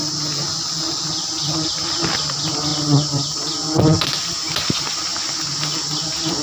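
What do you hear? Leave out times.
A swarm of giant honeybees buzzing at close range around their exposed comb.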